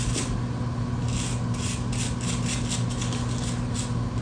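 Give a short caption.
Toothbrush bristles scrubbing the inside of a plastic key fob shell in quick back-and-forth strokes, in several runs with short pauses between them, over a steady low hum.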